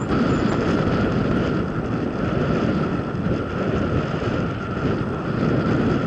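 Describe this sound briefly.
Wind rushing over the microphone of a camera on a mountain bike rolling down bare granite, with the rumble of the tyres on the rock and a steady high hum.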